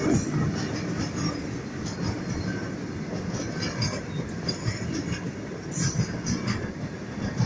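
Freight wagons of an Indian Railways goods train rolling past close by: a steady rumble of steel wheels on the rails, with irregular clacks and knocks as the wheels and couplings go by.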